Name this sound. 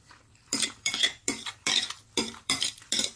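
fork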